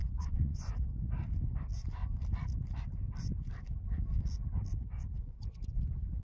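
Golden retriever sniffing hard in short rapid bursts, about two or three a second, with its nose pushed into a lemming's burrow in the moss. A steady wind rumble on the microphone lies underneath.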